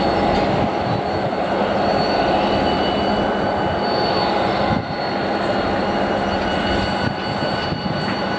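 Diesel locomotive engine running with a steady drone and a few constant whining tones, fading a little as it moves away.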